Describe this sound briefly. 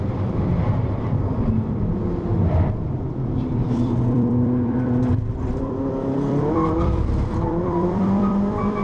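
Turbocharged four-cylinder engine of a tuned Ford Focus RS, heard from inside the cabin on track.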